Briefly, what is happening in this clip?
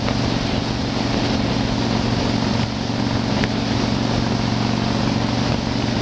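Yamaha Wildstar XV1600's air-cooled V-twin engine running steadily at highway cruising speed, with wind rushing past the rider.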